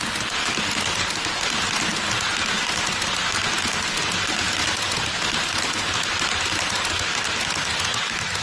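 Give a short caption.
HO-scale E5 series Shinkansen model train running on KATO Unitrack over a plastic truss bridge.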